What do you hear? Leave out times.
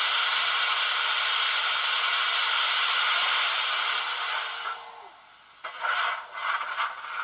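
Cylinder-steam effect of a gauge 1 brass model Prussian T3 steam tank locomotive.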